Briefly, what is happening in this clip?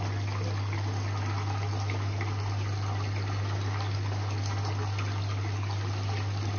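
Steady rush and trickle of water circulating in an aquarium, with a constant low hum underneath.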